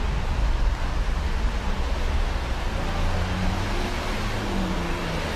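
Airbus A330 jet airliner's engines at take-off power, a steady low rumble that slowly eases, mixed with the hiss of cars on a wet road.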